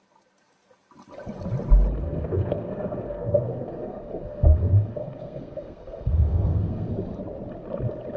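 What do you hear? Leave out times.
Underwater ambience.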